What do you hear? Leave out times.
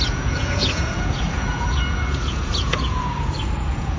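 A siren wailing slowly.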